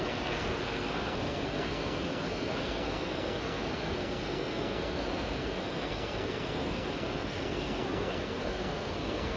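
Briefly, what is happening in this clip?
Steady mechanical running noise of a radio-controlled hydraulic excavator at work, with a thin high whine that rises slightly in pitch a few times as the arm moves, over a constant loud din of hall noise.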